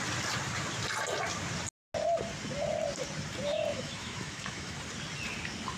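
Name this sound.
dove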